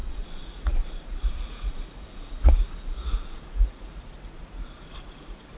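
Footfalls and knocks on breakwall boulders under a steady rush of wind on the microphone, with a few sharp thumps, the loudest about two and a half seconds in.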